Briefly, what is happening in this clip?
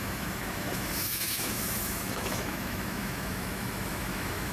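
ASPE Rapid Tag LP4 pneumatic rotary label printer running automatically.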